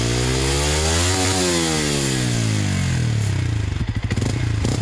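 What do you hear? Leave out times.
Beta RR 125 4T Motard's single-cylinder four-stroke engine revving through a GPR Furore Evo 4 Poppy silencer while standing still.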